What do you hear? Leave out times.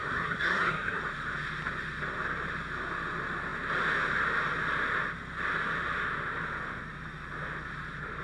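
Fire hose nozzle spraying a water stream onto a burning car's engine compartment: a steady loud hiss of water and steam.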